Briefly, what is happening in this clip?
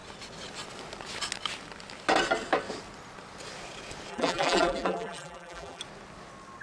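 Camp cookware and utensils being handled, clinking and knocking in short irregular clusters.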